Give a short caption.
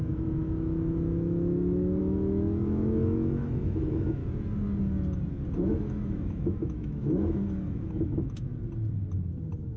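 Audi R8 V10 Plus's naturally aspirated 5.2-litre V10 heard from inside the cabin: revs rising and falling as the car slows and gears down, with quick rev spikes on the downshifts.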